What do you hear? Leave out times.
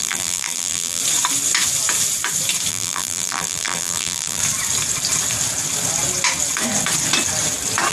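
Garlic cloves sizzling as they sauté in leftover fish-frying oil in a wok, stirred with a metal spatula. A steady high sizzle runs throughout, broken by frequent sharp clicks and pops.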